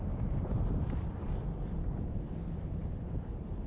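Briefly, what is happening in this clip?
Wind buffeting the microphone: a loud, deep rumble that swells and eases in gusts.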